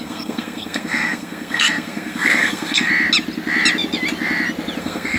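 Birds calling: a run of short repeated calls, roughly one every half second to second, with quick high chirps from other birds between them, over a steady low hum.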